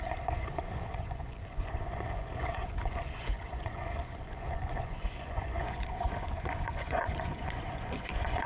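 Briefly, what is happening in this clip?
Kayak paddle strokes in choppy sea, with water splashing and sloshing against a plastic sit-on-top kayak's hull.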